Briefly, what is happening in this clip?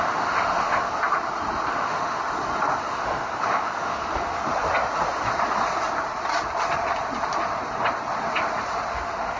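Steady rush of wind and water around an IMOCA 60 racing yacht sailing fast through a big swell, with scattered short splashes and knocks.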